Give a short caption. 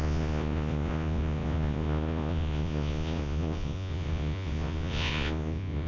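Wind buffeting the camera microphone as a mountain bike descends a paved road at speed: a dense, loud low rush.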